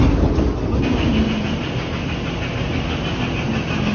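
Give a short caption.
Narrow-gauge 4-4-0 replica steam locomotive and its passenger coaches running on the track.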